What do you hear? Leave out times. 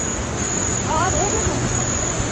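Insects shrilling steadily in the grass: a high-pitched continuous trill that swells in a regular pulse.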